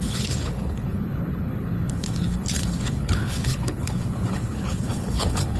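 Paper and packaging rustling and crackling in short sharp bursts as an instruction sheet is moved aside and a flat Onewheel footpad sensor is slid out of its sleeve, over a steady low hum.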